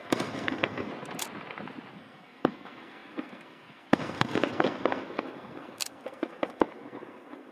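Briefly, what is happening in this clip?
Aerial fireworks display.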